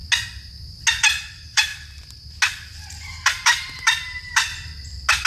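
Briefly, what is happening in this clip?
Long box turkey call of mineralized green poplar with a walnut paddle, patted sharply to make turkey cutting: loud, abrupt clucks in irregular groups of one to four, in a 1-2, 1-1-2-1 kind of cadence.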